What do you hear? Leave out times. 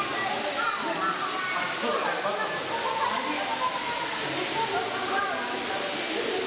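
Indistinct chatter of several people's voices in a large, echoing hall, over a steady rushing hiss.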